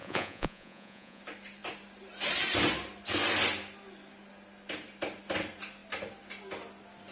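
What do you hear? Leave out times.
Cordless drill-driver driving screws into steel cabinet-door hinges, running in short bursts.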